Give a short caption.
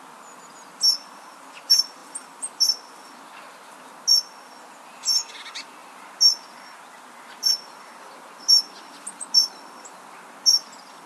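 A cricket chirping.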